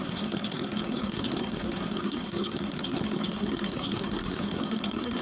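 Ford 5.4 L 3-valve Triton V8 idling at low RPM, with short high chirps breaking through the engine's steady hum several times at uneven intervals. The chirp is combustion gas squeaking past the number 7 spark plug, which is not seating.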